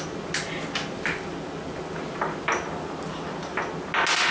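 Wooden Cuisenaire rods clicking as they are set down on a tabletop one at a time: about six light, sharp clicks spaced irregularly, then a brief, louder rustle of noise near the end.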